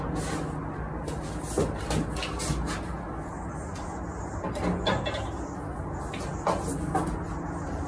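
A few scattered knocks and clanks from a light plate-loaded barbell being picked up and lifted onto the shoulders, over a steady low background hum.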